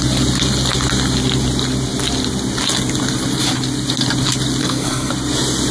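Scattered light clicks and taps from hands and camera handling over the van's metal floor seat rails, above a steady low hum in the cabin.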